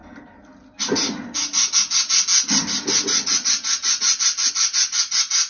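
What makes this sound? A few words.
budgerigar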